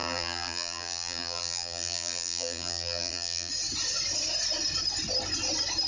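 Zangeer multicrop thresher running and threshing, a loud, steady machine din.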